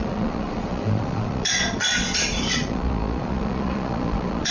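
A spoon and other small kitchen utensils clinking lightly against a cup and dishes: a quick run of about four light clinks about two seconds in, and another cluster near the end.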